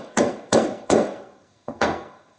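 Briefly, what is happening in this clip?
Ball-peen hammer striking the steel tab on a snowmobile bogie wheel arm, bending it over to hold the suspension spring down. Two light taps.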